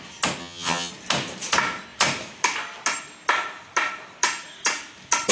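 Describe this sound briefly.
Hammer nailing timber planks of staircase formwork.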